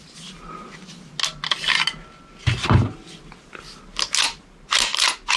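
Metal clicks and clacks of a CZ TS2 9mm pistol being handled: the magazine is released and pulled out, and the slide is worked. There are scattered single clicks, then a quick run of sharp clicks near the end.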